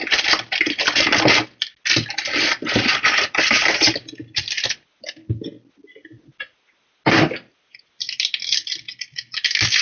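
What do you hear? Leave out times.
A cardboard trading-card box being opened and its foil-wrapped card packs crinkling and rustling as they are pulled out and stacked by hand, in irregular bursts.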